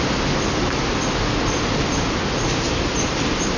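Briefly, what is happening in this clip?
Outdoor ambience.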